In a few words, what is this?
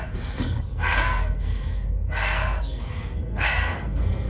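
breathing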